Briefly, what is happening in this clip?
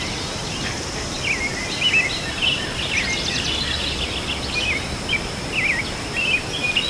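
Birds chirping in clusters of short high calls over a steady high-pitched insect buzz.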